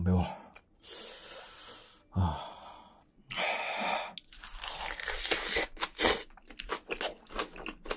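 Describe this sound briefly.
Close-miked eating sounds of spicy braised seafood with bean sprouts: wet slurps, crunchy chewing and mouth smacks in quick irregular clicks, with a few short low hums.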